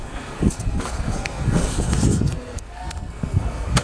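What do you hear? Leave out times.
Uneven low rumble and scattered clicks and knocks from a handheld camera being carried while walking.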